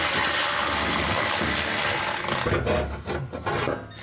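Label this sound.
power ratchet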